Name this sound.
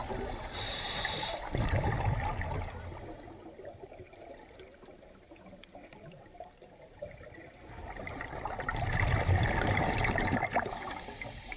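scuba bubbles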